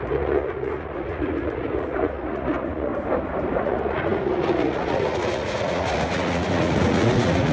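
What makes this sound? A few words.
jet aircraft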